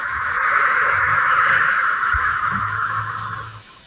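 A long, slow exhale blown out through the mouth: a steady breathy hiss that fades out near the end. It is the counted out-breath of a square-breathing exercise.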